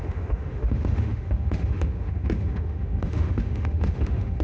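Aerial fireworks shells bursting: an irregular series of about a dozen sharp bangs over a continuous low rumble.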